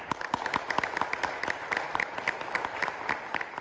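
Audience applauding, a dense patter of many hands clapping that cuts off abruptly.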